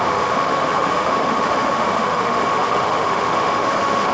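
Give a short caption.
Transit bus's Cummins ISC diesel engine idling, heard from inside the bus.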